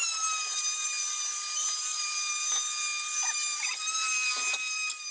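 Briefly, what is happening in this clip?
An electric power tool's motor runs with a steady high whine, its pitch sagging and recovering a few times under load.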